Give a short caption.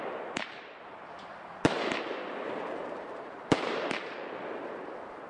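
A 16-shot consumer fireworks cake (Fast and Furious) firing its shots in sequence.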